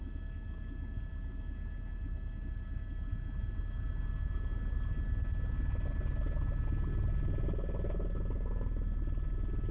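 Helicopter engine and rotor heard from inside the cabin on the approach to landing: a steady low rumble with a high steady whine running over it, growing slowly louder.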